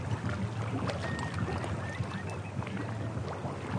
Lithuania - Harbour at night
Recordist: Anita Černá
Description: Night recording next to a crane in the harbour. Water sounds and a lot of seagull noise. Recorded with ZOOM H2N Handy Recorder.